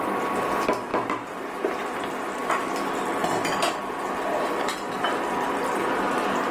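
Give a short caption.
Papdi beans and brinjal sizzling in a non-stick pan on an induction cooktop, stirred with a wooden spatula.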